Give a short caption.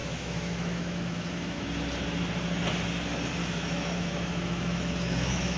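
Kobelco SK140 excavator's diesel engine running steadily, a constant hum.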